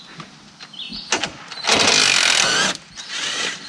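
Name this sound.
cordless drill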